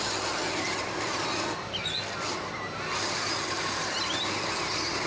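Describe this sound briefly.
Dagu Rover 5 robot's electric gear motors running as it drives over loose gravel, the noise dipping briefly a few times as it stops and starts.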